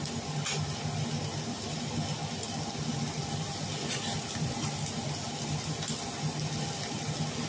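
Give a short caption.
Chicken pieces sizzling steadily in a stainless steel pot over a gas burner.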